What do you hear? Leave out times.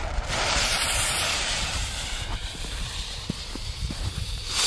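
A lit firework fuse hissing and sputtering at the base of a single-shot firework tube.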